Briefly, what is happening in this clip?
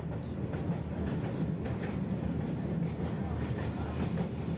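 Tatra T3E tram running along the track between stops: a steady rumble of wheels on rails, with scattered short clicks.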